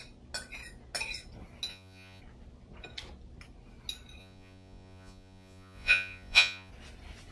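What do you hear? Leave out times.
A metal fork clinking and scraping against a plate in a string of sharp clinks.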